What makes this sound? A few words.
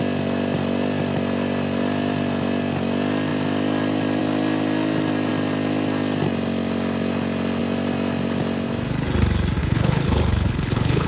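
small engine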